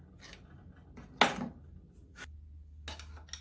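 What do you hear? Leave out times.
Metal clinks and taps of wrenches and engine parts being handled at the bench, scattered and irregular.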